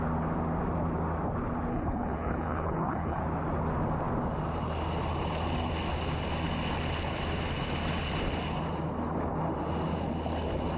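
Churning water rushing and splashing along the hull of a moving motorboat, over the steady low hum of the boat's engine. The water grows hissier from about halfway through until near the end.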